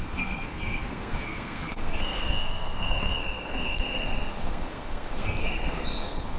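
Woodland birdsong: a bird sings a series of clear whistled notes, several held steady at one pitch, with a few higher notes near the end, over a steady low rumble of outdoor noise.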